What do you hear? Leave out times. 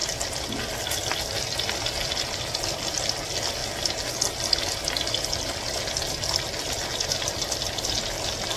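Seasoned pork chops searing in a skillet.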